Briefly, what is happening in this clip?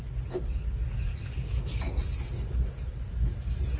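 Fingers rubbing oil into a burl-wood pen blank: faint soft rubbing of skin on oiled wood, in patches, with a few light clicks. A steady low hum sits underneath.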